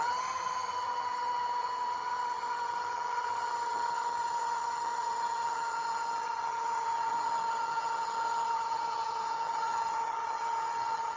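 Homemade miniature vacuum cleaner in an Altoids tin, its small 9-volt battery motor and impeller fan switched on. It spins up within a fraction of a second to a steady high-pitched whine.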